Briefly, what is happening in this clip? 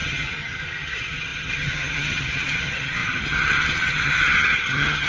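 Motocross bike engine heard close up from a helmet-mounted camera, revving up and down over and over as the rider opens and closes the throttle and shifts gears along a dirt track.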